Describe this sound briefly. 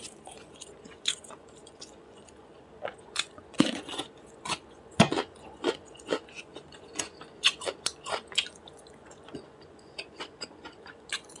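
Close-miked eating by hand: wet chewing, lip smacks and soft crunches of rice mixed with chicken liver and gizzard curry, with fingers squishing rice and curry together on a steel plate.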